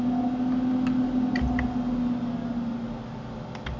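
A few faint clicks from a computer mouse and keyboard, in two small groups, over a low steady hum that fades after about three seconds.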